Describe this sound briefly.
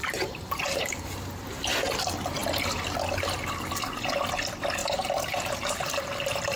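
Thin stream of water poured from a flexible rubber tub into another tub of water, trickling and splashing steadily.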